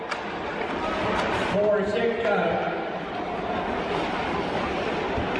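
Ice hockey arena sound during play: a steady hiss of skates on ice and crowd in a large hall, with a few sharp clicks from play on the ice. A man's voice comments briefly about one and a half seconds in.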